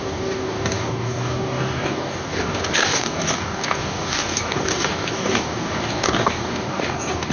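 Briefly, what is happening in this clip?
Footsteps on a gritty dirt path littered with dry leaves: irregular crunches and clicks under a steady low background.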